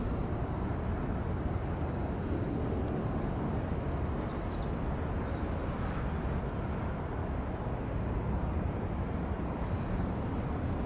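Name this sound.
jet aircraft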